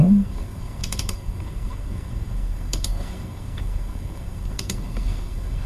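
A brief low murmur from a person just at the start, then faint computer keyboard and mouse clicks in three short bursts: about a second in, about three seconds in and near the end.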